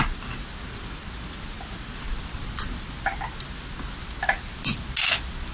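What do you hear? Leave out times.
Small, sharp, irregular clicks and taps of steel tweezers on a brass lock plug and its pins as the pins are pulled out one at a time and set down on a plastic pin tray; about ten clicks.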